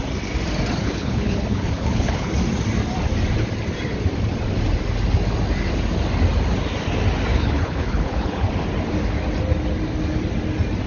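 City street ambience: road traffic passing on a nearby road, heard as a steady low rumble and hum of engines and tyres.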